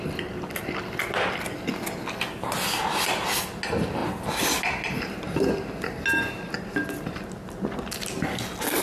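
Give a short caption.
Wooden chopsticks clicking and scraping against a stainless steel rice bowl as rice and braised pork ribs are eaten, with chewing between the clicks.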